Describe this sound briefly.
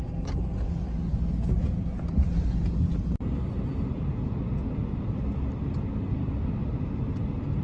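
Steady low rumble inside a parked Airbus A321 cabin at the gate during boarding, with faint passenger voices and a few light clicks and knocks.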